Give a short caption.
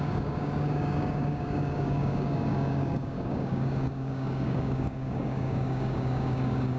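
Triumph Street Triple's three-cylinder engine running at steady revs under way, with wind noise.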